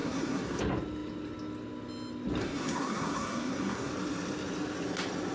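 Front-loading washing machine running its wash, the drum turning wet laundry with a steady motor hum. There is a thump a little under a second in and a sharp click about five seconds in.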